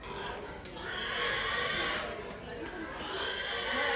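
Show pigs squealing, in long shrill stretches about a second in and again near the end, over a constant murmur of crowd voices.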